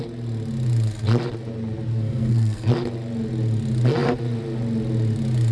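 A 2019 Dodge Charger Pursuit's 5.7-litre HEMI V8, warmed up and with its rear mufflers deleted, idling and blipped four times; each rev rises sharply and falls back to idle over about a second.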